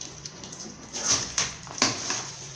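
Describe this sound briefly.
Cardboard box being handled and opened by hand, rustling and scraping.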